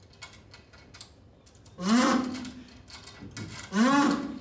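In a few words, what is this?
human voice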